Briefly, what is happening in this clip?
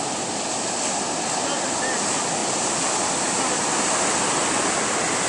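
Ocean surf breaking and washing over the shallows.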